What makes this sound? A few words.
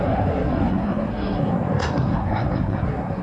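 cricket bat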